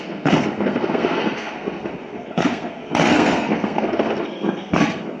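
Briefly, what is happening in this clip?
Fireworks bursting overhead: about five sharp bangs.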